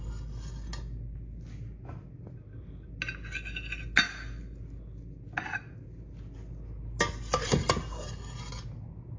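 Metal serving spoon scraping and clinking against a cooking pot and a plate in three short bursts of clatter as rice and dal are dished out, the sharpest clinks about three and a half and seven and a half seconds in.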